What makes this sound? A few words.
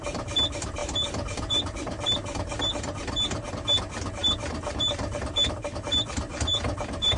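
warning buzzer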